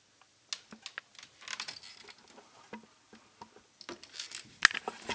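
Scattered light clicks and rustles of handling, coming irregularly, with a louder cluster and one sharper click near the end.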